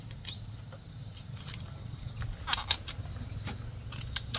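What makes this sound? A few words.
clicks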